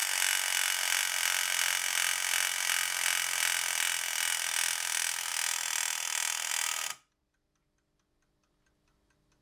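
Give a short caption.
Gustav Becker pendulum alarm clock ticking steadily.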